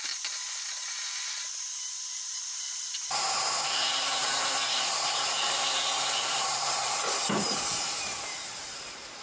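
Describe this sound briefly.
Foredom flexible-shaft rotary tool running, its handpiece grinding and sanding a small walnut letter opener, in several stretches with abrupt cuts between them.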